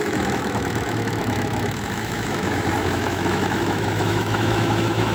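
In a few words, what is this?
bulldozer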